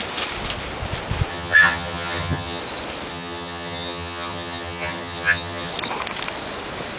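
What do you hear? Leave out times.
A dog giving several sharp, short, high yelps from the brush, spread out over the stretch.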